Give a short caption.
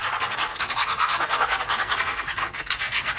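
Sheets of patterned paper and cardstock being handled, slid and rubbed by hand, with a glue bottle's tip scraping across the paper. It comes in scratchy stretches.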